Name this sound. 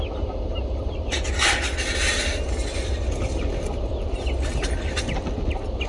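goat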